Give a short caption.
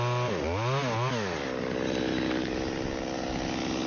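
Stihl two-stroke chainsaw revving and cutting through an oak stem, its pitch sagging under load and picking back up as the throttle is worked, over and over for most of the stretch.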